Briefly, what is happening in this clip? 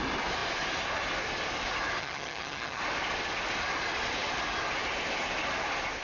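A train rushing past close by at speed.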